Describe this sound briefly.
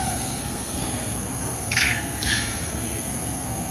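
Steady outdoor background noise with a high constant hiss, broken by a few short, high, chirping animal calls.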